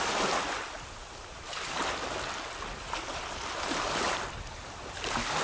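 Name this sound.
waves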